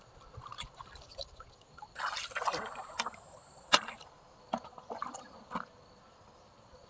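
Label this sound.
water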